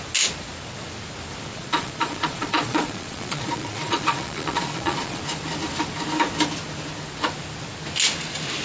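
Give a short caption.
A screwdriver removing small screws from a laptop's plastic chassis: scattered light clicks and taps at an uneven pace.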